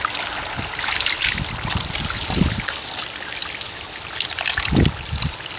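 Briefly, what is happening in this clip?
Wet mud squelching and muddy water trickling and splashing as a hand digs into a crab burrow and feet wade through shallow mud, with scattered clicks and a few dull thumps.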